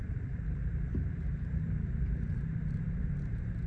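Car cabin noise while driving: a steady low rumble of the engine and tyres on the road, with a faint hum.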